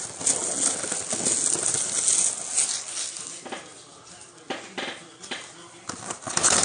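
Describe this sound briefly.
Cardboard trading-card blaster boxes and foil card packs handled by gloved hands, rustling and crinkling unevenly.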